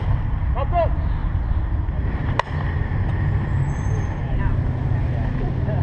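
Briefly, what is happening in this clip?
Softball bat hitting a pitched softball.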